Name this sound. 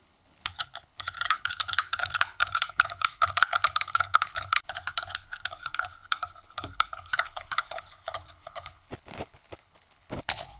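food preparation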